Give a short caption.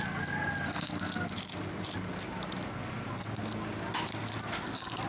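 A rooster crowing, with sharp clicks and crackles of shell being peeled off boiled duck eggs.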